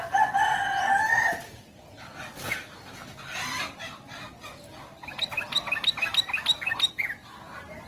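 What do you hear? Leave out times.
Caged yellow-vented bulbuls calling.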